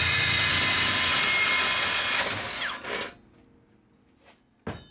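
Makita 40V XGT brushless cordless bandsaw cutting through square steel tube, a hiss of blade on metal that fades and stops about three seconds in as the saw winds down. A few short clicks follow near the end.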